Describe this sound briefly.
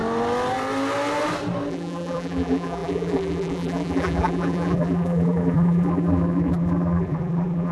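Lamborghini engine heard from inside the cabin, revving up under acceleration with a rising pitch.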